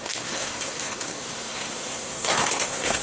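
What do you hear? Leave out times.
Soft rustling of a bag and of dry fertilizer granules being scattered by hand onto strawberry leaves, in about four short bursts.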